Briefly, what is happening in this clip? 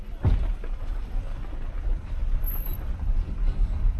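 Vehicle driving over a rough, unpaved mountain road.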